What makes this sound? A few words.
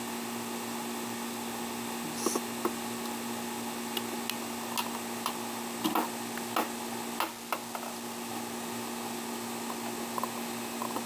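plastic fittings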